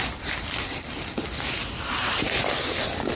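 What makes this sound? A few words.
rustling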